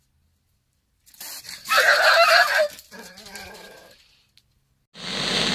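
A dog barking in a sudden scuffle with a cat: a loud burst about a second in that tails off over the next couple of seconds. Near the end, a short swelling whoosh.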